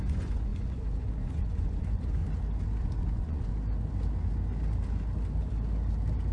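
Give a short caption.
Motorhome driving on a dirt road, heard from inside the cab: a steady low rumble of engine and tyres, with a few faint knocks and rattles.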